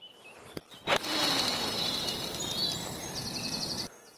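A golf iron strikes the ball about a second in, followed by a loud rushing whir for about three seconds as fishing line pays out from the reel behind the tethered ball; it cuts off suddenly.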